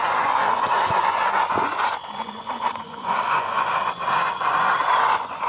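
Orange plastic toy excavator being handled and moved on gritty concrete, giving a steady rattling hiss with many small irregular ticks that eases off somewhat about two seconds in.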